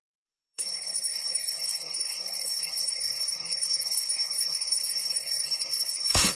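Alarm clock ringing steadily and loudly, then a few sharp clattering knocks near the end as it is stopped.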